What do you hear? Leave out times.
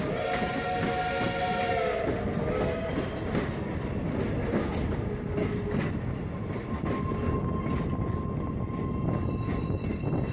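Steam locomotive whistle blowing several notes at once.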